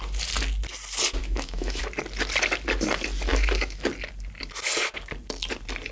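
Close-miked eating sounds: a bite into a cheeseburger right at the start, then chewing, heard as many short, irregular clicks.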